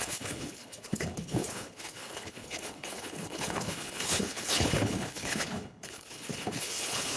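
Cardboard box and paper packing being handled and pulled about by hand while a ceiling fan is unpacked: continuous rustling, scraping and crinkling with small knocks, loudest about four and a half seconds in.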